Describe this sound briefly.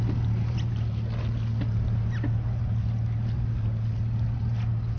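Boat motor idling with a steady low hum, a few faint clicks over it.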